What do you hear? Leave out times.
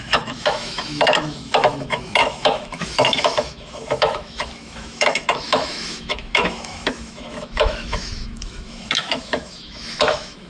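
Ratchet clicking in repeated uneven strokes as it cranks the screw of a tractor tire bead-breaker tool, forcing the tire bead off the rim.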